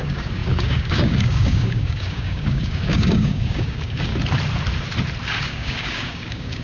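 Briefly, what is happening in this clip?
Hobie 16 catamaran hulls slapping through chop under sail, water rushing and splashing along them, with wind rumbling on the microphone.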